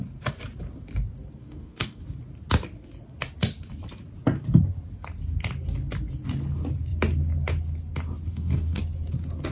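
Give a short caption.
Knife cutting and carving dry soap: a run of crisp cracks and snaps.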